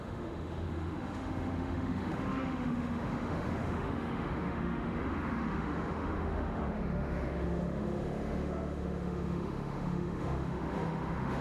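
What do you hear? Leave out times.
Street traffic.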